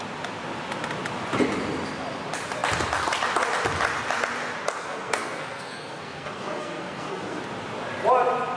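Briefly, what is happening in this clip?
Basketball bouncing on a hardwood gym floor, with players' and spectators' voices echoing around a large gymnasium.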